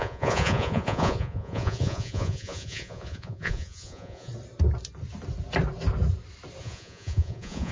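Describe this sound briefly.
Irregular clunks, knocks and rustling of food-prep handling in a small van interior: a propane camp stove being set up on a wooden counter, a slide-out drawer unit being worked, and a plastic-wrapped tray of raw chicken being handled.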